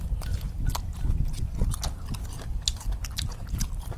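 Two people eating with chopsticks from ceramic bowls: chewing, with many small sharp clicks and taps of chopsticks on the bowls, over a steady low rumble.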